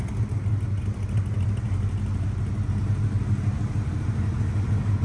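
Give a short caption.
Dodge Viper V10 idling steadily through its side-exit exhausts.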